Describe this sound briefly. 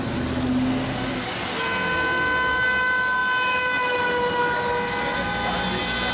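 Car horns of a wedding convoy honking in celebration: several horns hold long overlapping blasts at different pitches.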